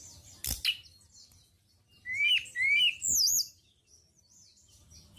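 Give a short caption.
Hill blue flycatcher (tledekan gunung) singing.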